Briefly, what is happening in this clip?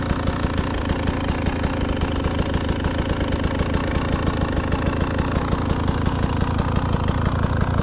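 Husqvarna TE300 Pro two-stroke single-cylinder enduro engine idling steadily with a fast, even firing beat.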